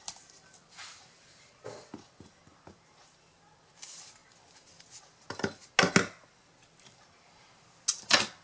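Craft items handled on a worktable: faint rustling, then a few sharp clicks and taps about five and a half seconds in and two more knocks near the end, as a small plastic glue bottle and a laser-cut MDF frame are set down.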